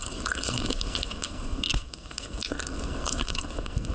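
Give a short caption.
Chewing gum close to the microphone: a run of quick clicks.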